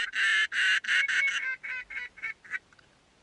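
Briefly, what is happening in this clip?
Waterfowl calling.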